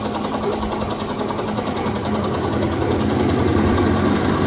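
Recorded helicopter sound played through exhibit speakers: a fast, even rotor chop over a steady engine hum, growing a little louder toward the end.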